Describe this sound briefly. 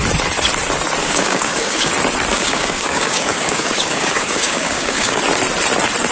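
Steady rain falling on wet paving and standing water: an even hiss made of many small drop ticks.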